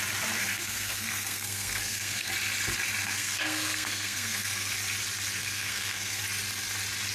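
Chunks of stewing beef sizzling steadily as they sear in hot butter in a cooking pot, browning for a bœuf bourguignon.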